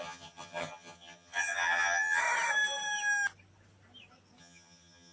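A few short chicken calls, then a rooster crows loudly for about two seconds and breaks off abruptly, leaving only a faint hum.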